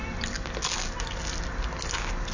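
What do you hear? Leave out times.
Pizza being bitten and chewed, with scattered short crackly bites and mouth clicks.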